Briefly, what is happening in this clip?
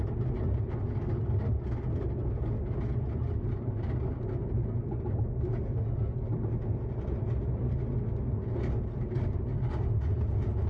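Small-gauge train running along the track, heard from the coach right behind the locomotive: a steady loud rumble with frequent light clicks.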